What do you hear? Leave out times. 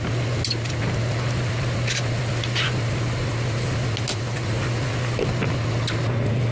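A steady low hum runs throughout, with scattered sharp clicks.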